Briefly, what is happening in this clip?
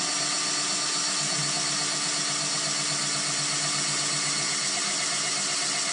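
Cordless drill running steadily at high speed, drilling a pilot hole through a hydrofoil plate into an outboard motor's cavitation plate.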